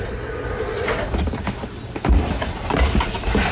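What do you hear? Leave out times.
A cardboard shoebox being handled and the tissue paper inside rustled by hand: a few sharp taps and knocks.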